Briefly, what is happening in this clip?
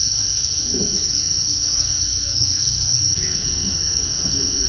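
Steady, high-pitched chorus of insects.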